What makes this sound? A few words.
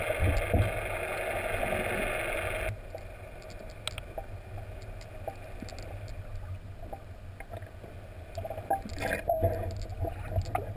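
boat engine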